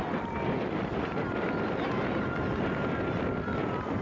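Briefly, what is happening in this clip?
Wind buffeting the camcorder's microphone: a loud, steady rough noise.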